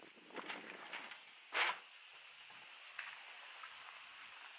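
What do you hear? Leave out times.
Footsteps and rustling through grass.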